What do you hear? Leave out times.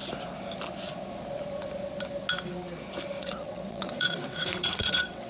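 A utensil scraping and clinking against a bowl of rice as someone eats, in scattered light clicks.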